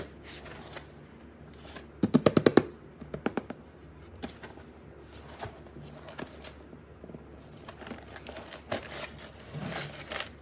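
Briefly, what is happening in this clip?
Hands unpacking a toy kit: packaging rustling and tearing, with scattered clicks and taps.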